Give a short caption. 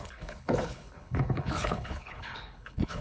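A large hardcover picture book being handled and its page turned: irregular paper rustling with soft knocks and clicks throughout.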